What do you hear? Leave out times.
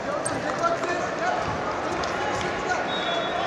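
Wrestling-arena ambience in a large hall: a steady bed of indistinct voices from coaches and spectators, with occasional thuds from the wrestlers' feet and bodies on the mat.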